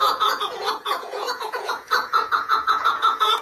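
Caged chukar partridge calling: a fast, unbroken run of chuckling notes, several a second.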